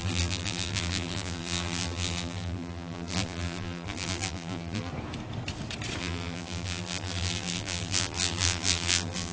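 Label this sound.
grass stalk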